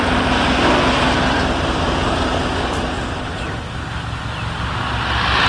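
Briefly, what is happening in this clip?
Motor vehicle running with road noise.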